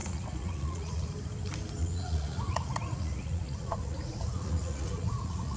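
Rural outdoor ambience: a steady low rumble, with scattered short chirping calls and clicks throughout and a faint steady high-pitched whine.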